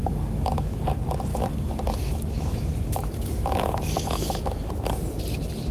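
Handling noise from fly-fishing tackle and clothing close to a body-worn camera: short clicks and scrapes as the fly line and reel are worked by hand, with a longer scrape about three and a half seconds in. A steady low rush runs underneath.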